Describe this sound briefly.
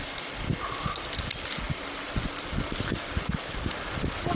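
Bicycles riding over a bumpy dirt road: a steady rushing noise with frequent irregular knocks and rattles from the bikes jolting over the ruts.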